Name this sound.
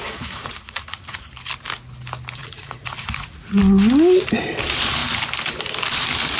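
paper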